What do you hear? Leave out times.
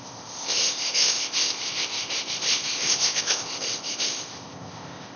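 A wooden stick scraping and paper towel rubbing old paint off the metal base of a Mitutoyo 7003 stand.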